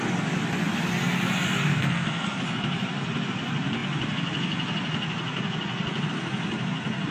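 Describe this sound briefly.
Mixed road traffic on a steep uphill: truck, car and motorcycle engines running steadily as the vehicles pass close by.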